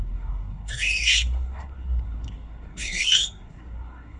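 A toddler's high-pitched squeals, twice, each under a second long and gliding up and down in pitch.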